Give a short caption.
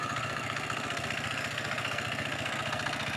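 A two-wheel hand tractor's engine running steadily as it pulls a harrow through the mud of a flooded rice paddy.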